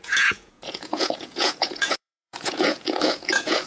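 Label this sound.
chewing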